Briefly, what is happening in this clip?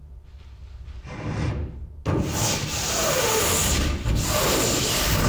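Blue protective plastic film being peeled off a twin-wall polycarbonate panel: a brief faint rustle.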